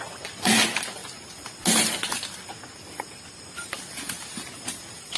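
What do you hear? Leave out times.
Chopping blows of a blade biting into the trunk of a sago palm that is being felled.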